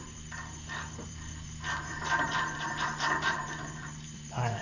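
Insects chirping steadily in the background, with a run of light clicks and clinks about two to three and a half seconds in.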